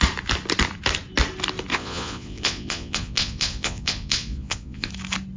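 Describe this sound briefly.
Plastic candy packaging handled by hand.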